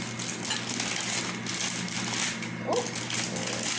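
Plastic bag of powdered cake mix crinkling and rustling as the mix is shaken out into a bowl.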